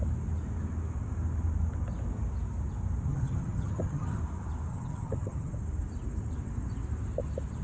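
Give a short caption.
Outdoor summer ambience: a steady high-pitched insect drone, over a low rumble with scattered faint ticks.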